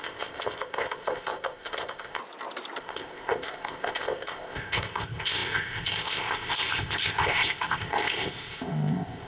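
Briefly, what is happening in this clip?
Irregular metal clicks and clinks from hand tools as the driveshaft's universal joint is bolted back onto the truck's rear axle yoke. It comes in bursts of quicker clicking, like a wrench ratcheting, with short pauses between.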